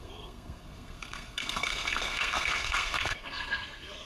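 An audience applauding: a few scattered claps just over a second in, quickly building into full applause that cuts off suddenly a little after three seconds.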